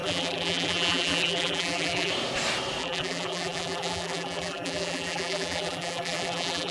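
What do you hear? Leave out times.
Shop vacuum running steadily, its hose nozzle sucking foam and resin dust out of a routed fin-box slot, with scattered ticks and crackles as debris goes up the hose.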